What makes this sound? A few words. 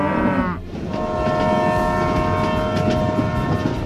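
cow, train horn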